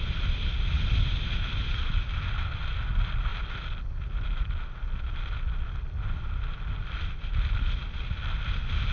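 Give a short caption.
Motorbike ride at road speed: wind rushing and buffeting over the microphone, with the bike's engine running steadily underneath.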